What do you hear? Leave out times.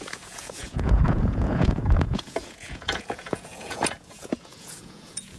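Footsteps and rustling handling noise as a portable winch is carried up and set onto a steel tree-mount bracket.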